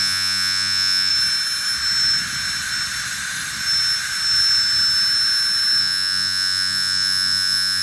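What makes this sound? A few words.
blower fan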